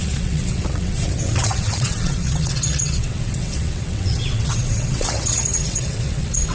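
A hooked fish splashing and thrashing at the surface of a pond, with several short sharp splashes, the loudest near the end. A few brief high chirps and a steady low rumble run underneath.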